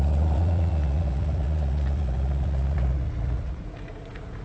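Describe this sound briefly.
BMW E92 M3's V8 through a Grail rear silencer: a steady low rumble at low revs as the car moves off.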